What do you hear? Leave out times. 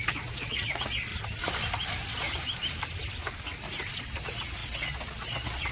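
Steady, high-pitched chorus of insects, with a fine rapid pulsing underneath.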